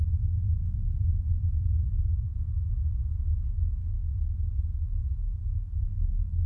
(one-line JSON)
{"title": "A Simple Event, Malvern, UK - Event", "date": "2021-06-11 03:57:00", "description": "A simple event, almost nothing, in the middle of the night. A jet plane, a quiet voice and a car passes.\nMixPre 6 II with 2 x Sennheiser MKH 8020s.\n(I learned from this to not use a limiter with Reaper. It makes a noise)", "latitude": "52.08", "longitude": "-2.33", "altitude": "120", "timezone": "Europe/London"}